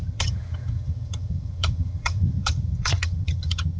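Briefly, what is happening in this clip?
Hatchet splitting kindling on a wooden stump chopping block: a long run of sharp, irregularly spaced chops, some much louder than others.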